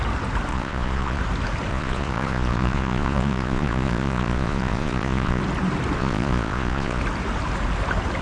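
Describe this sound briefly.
Steady rush of flowing water where a small creek runs into a river.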